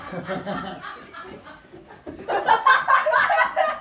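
Several people laughing and chuckling, the laughter growing louder a little past halfway through.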